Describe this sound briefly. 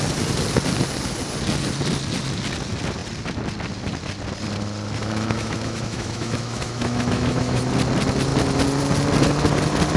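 Westfield sports car's Ford Zetec four-cylinder engine at speed on track, with heavy wind rush over the open cockpit.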